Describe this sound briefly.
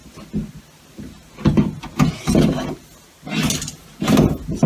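Thick cable being fed by hand into a metal breaker panel, scraping and knocking against the box and the wall: a string of irregular thuds, rubs and sharp clicks.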